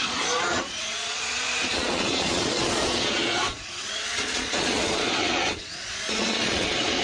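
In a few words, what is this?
angle grinder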